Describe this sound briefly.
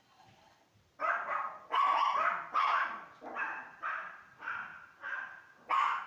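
Dog barking over and over in quick runs.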